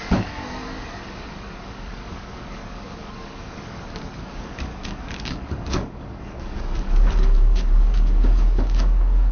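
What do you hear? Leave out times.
A knife cutting through sweet potato onto a plastic cutting board, heard as many quick, irregular knocks over a steady background hum.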